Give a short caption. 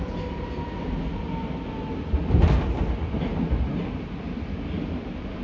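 Nagoya Municipal Subway Higashiyama Line 5050 series train running, heard from inside the car: a steady rumble.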